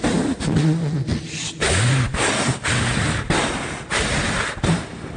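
A man's vocal imitation of a train crashing off the track into a field: a run of loud, noisy rushing bursts broken by sharp clicks, with low hummed tones underneath. It dies away over the last second.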